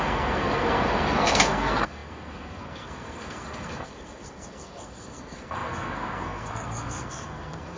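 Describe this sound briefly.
Blue tits giving thin, very high-pitched calls, short chirps repeated in runs through most of the stretch.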